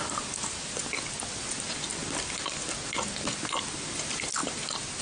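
Soft close-up chewing of a small piece of milk chocolate, with faint scattered mouth clicks and a sharper click about four seconds in.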